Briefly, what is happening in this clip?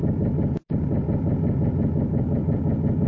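Inboard engine of a motor cruiser running steadily under way, a loud, fast even chugging.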